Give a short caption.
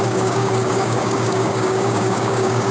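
Brastemp top-loading washing machine spinning its basket on the spin cycle: a steady motor and drive hum with a constant tone.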